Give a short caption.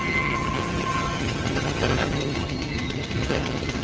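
Freight cars rolling slowly past close by: a steady rumble of steel wheels on the rails.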